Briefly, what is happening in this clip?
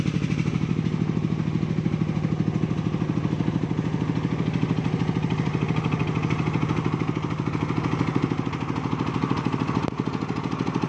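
Homemade công nông farm truck's single-cylinder diesel engine chugging in rapid, even beats as it hauls a heavy load of logs up a steep dirt track.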